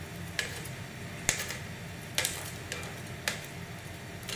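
Metal tongs clicking against a sheet pan and stockpot as roasted fish bones are moved into the pot: about five sharp clicks roughly a second apart, over a steady low hum.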